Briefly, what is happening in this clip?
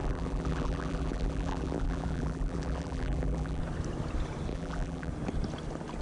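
Wind buffeting the camera microphone in a low rumble, with scattered light ticks and knocks from handling.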